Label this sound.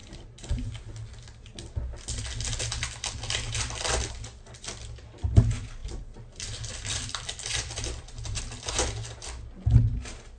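card pack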